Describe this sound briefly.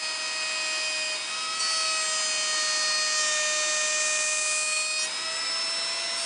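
Table-mounted wood router spinning a bearing-guided trimming bit and cutting along the edge of a wooden panel: a steady high-pitched whine over a cutting hiss, its pitch dipping slightly now and then as the cut takes load.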